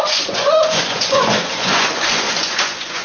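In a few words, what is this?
puppies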